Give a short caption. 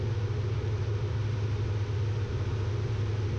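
Air Tractor 402B's Pratt & Whitney PT6A turboprop engine and propeller droning steadily in flight, heard from inside the cockpit. There is a strong low hum with a wide rush of noise over it, and neither pitch nor level changes.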